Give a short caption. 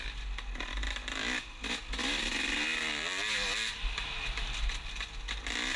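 Dirt bike engine revving up and falling back again and again as it is ridden hard along a rough trail, with knocks and rattles from the bumps over a steady low rumble on the microphone.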